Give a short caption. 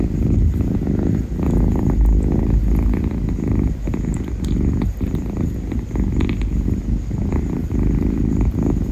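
Kitten purring softly and continuously while being stroked and tickled on the belly.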